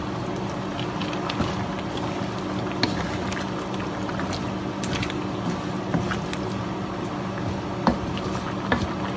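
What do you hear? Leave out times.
Coconut milk with squash and string beans simmering and bubbling in a wok, with scattered light clicks and taps of a wooden spatula against the pan as it is stirred. A steady low hum runs underneath.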